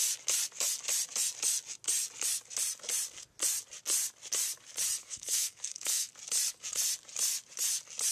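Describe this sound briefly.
Trigger spray bottle of foaming wheel cleaner, pumped rapidly onto an alloy wheel.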